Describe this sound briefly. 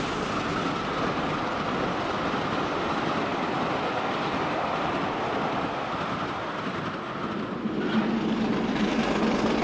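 Recorded sound of a steam locomotive running with its train.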